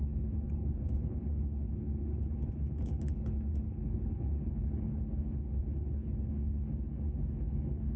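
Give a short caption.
Cabin noise of an Airbus A320 climbing after takeoff, heard from a window seat beside the engine: a loud, steady engine drone over a low rumble with a held hum.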